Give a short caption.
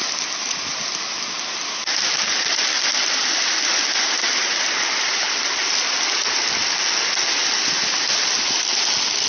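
Steady rain: an even hiss with scattered sharp ticks of drops.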